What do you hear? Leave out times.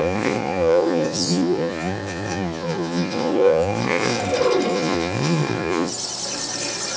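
Stepper motors of a 3D-printed uStepper robot arm whining through a run of moves, each tone rising in pitch as a motor speeds up and falling as it slows, several overlapping.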